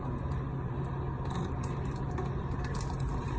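Cooked chicken pieces tipped from a metal pot into a pan of cream sauce: a run of light clicks and knocks of metal cookware, over a steady low hum.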